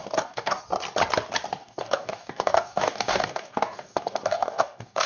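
Plastic sport-stacking cups clattering in quick succession as they are stacked up and down at speed on a mat during a timed run: a dense stream of light clacks that ends in a louder clack just after four and a half seconds in.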